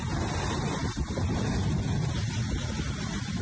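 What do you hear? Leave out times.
Loud, steady rush of fast-flowing floodwater pouring through a street, with a heavy low rumble.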